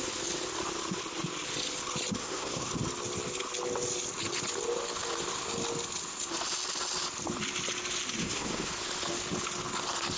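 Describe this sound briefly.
A shovel digging soil, sped up, so the scrapes and strikes run together into a fast, hissing clatter of quick clicks.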